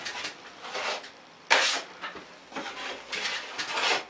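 Six-inch drywall knife drawn across a ceiling skim coat of setting-type joint compound: a series of short scraping swipes, the loudest a little under two seconds in.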